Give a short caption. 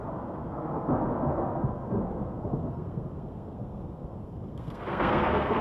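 Thunder from a nearby thunderstorm.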